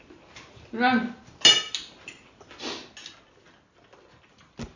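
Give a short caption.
Scattered clinks and clatters of cutlery and plates being handled at a meal table.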